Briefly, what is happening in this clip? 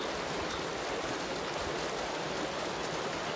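Stream water rushing and foaming down a narrow channel along a sloping stone slab, a steady, unbroken rush of white water.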